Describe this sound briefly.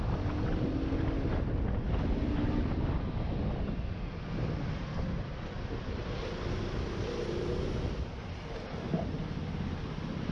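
Aprilia RX enduro motorcycle being ridden, heavily buffeted by wind on a helmet-mounted microphone, with the engine note coming through in short rising stretches as it pulls away.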